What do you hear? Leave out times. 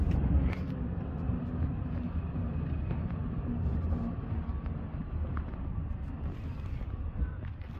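Engine and road noise of an open-sided 4x4 tour truck driving over a rough dirt track, heard from the passenger benches.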